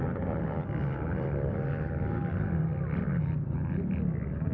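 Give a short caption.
Racing quad (ATV) engines at high revs.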